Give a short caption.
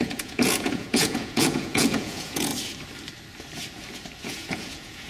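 Plastic trim clips and cover plates being pried and unclipped by hand from a Toyota RAV4's rear body.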